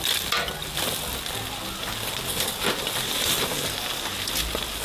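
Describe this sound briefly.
Metal tongs clicking and knocking against charcoal and the steel mangal, with foil rustling, as foil-wrapped mackerel is pulled out of the embers. A few sharp knocks stand out.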